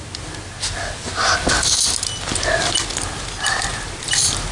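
Lego pneumatic one-cylinder engine running: sharp clicks from the valve and cylinder with short puffs of hissing exhaust air, irregularly about one to two a second, over a low steady hum.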